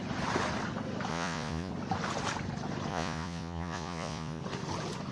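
Feet wading and splashing through shallow water at an irregular pace, over a steady low rumble of wind on the microphone.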